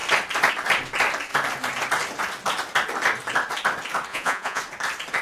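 Audience applause: many hands clapping densely and steadily.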